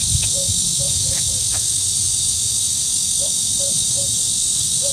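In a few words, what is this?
insects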